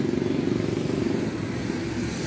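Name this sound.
vehicle engine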